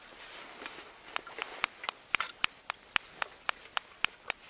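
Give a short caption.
A hatchet chopping into ice: many sharp strikes, some in quick runs.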